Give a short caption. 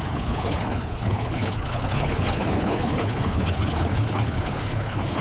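An engine running steadily with a low hum, scattered clicks and knocks over it.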